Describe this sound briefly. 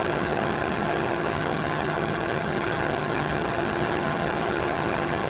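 Steady machinery noise of a running carbon-fibre fabric stitching machine in a factory hall: an even hiss with a faint, constant hum.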